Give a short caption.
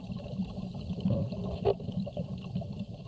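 Underwater noise recorded with reef footage: a low rumbling and bubbling comes in two long stretches with a quieter gap between them, over a faint steady crackle and hiss.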